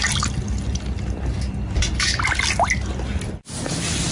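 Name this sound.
water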